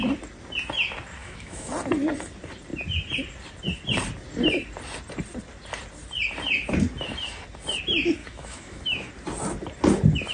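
Tiny kitten squeaking: short, high-pitched mews, often in quick pairs, repeated all through, with softer low sounds among them.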